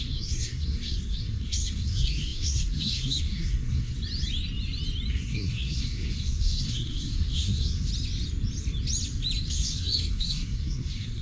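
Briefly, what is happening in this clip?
Many birds chirping and calling in a dense, unbroken chorus, over a steady low rumble.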